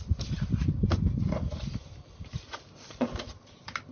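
Hands pressing and sliding a sheet of A4 paper flat against a tabletop to fold and crease it, with a few sharp taps of hand and paper on the table. The rubbing is heavier in the first two seconds, then quieter.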